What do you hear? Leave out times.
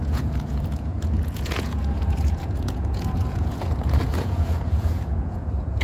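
Rustling of backpack nylon and crinkling of a plastic bag as gear is handled and pulled from the pack, with a few sharp crackles scattered through, over a faint steady low rumble.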